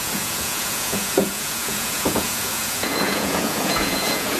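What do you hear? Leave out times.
Steady hiss of water and steam around a large aluminium stockpot in a commercial kitchen.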